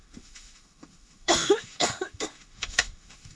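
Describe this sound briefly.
Shovel digging into stony soil: scattered scrapes and knocks of the metal blade against dirt and stones.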